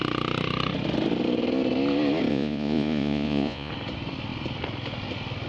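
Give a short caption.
Off-road dirt bike engines running and revving, the pitch rising and falling with the throttle.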